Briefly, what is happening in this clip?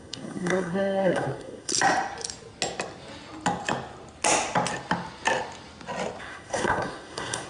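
Hand-crank can opener clicking and grinding around the rims of metal cans.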